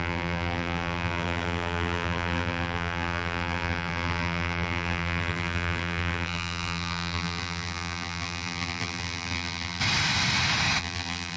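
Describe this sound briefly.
Boeing 737-800's CFM56-7B jet engines running with a high whine that grows steadily louder for most of the clip.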